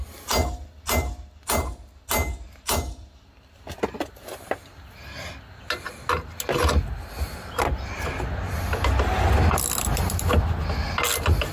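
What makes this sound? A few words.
ratchet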